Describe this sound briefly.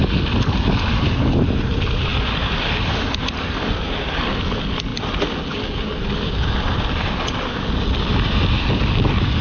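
Wind buffeting a GoPro's microphone while a mountain bike rolls along a dirt desert trail, with tyre noise and occasional clicks and rattles from the bike over bumps.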